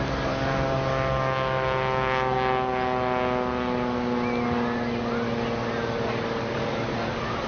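Radial engine and propeller of a jet-boosted Taperwing Waco aerobatic biplane (the Screaming Sasquatch) droning overhead, its pitch sliding slowly down over several seconds and then fading into a low hum.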